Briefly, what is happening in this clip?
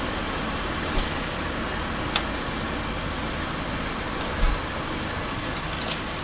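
Car cabin noise while driving: a steady low rumble of tyres and engine with scattered knocks and rattles from bumps.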